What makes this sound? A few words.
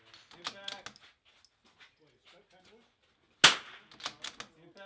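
rifle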